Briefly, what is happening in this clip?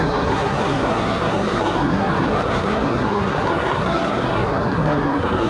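Steady rushing wind noise from the airflow over the microphone of a keychain camera mounted on a Radian RC glider in flight. No motor whine shows through.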